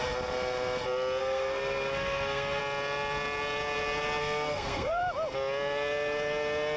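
A Peugeot two-stroke engine with a 70cc Metrakit cylinder kit running hard at high, steady revs while riding. About four and a half seconds in, the pitch breaks briefly, swooping down and back up before settling at a steady high pitch again.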